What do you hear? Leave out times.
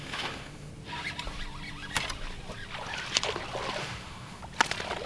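Water splashing in repeated bursts as a hooked largemouth bass thrashes at the surface and is hauled to the boat on heavy flipping tackle, with a few sharp clicks.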